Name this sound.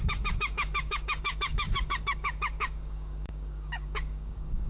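goshawk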